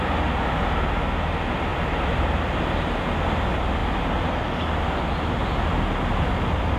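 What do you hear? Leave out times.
Steam-hauled train running away along the main line: a steady, dense rumbling noise with no distinct exhaust beats.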